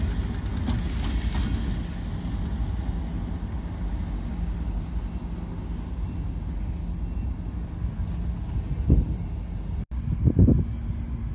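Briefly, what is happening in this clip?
Colas Rail Freight diesel locomotive passing.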